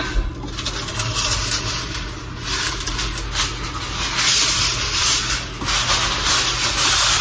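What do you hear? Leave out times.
Reynolds Wrap heavy-duty aluminum foil crinkling and rustling in uneven bursts as it is pulled off the roll and pressed over a disposable aluminum pan.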